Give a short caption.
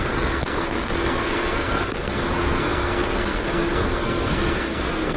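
Kawasaki Ninja 250's parallel-twin engine accelerating hard from a stop.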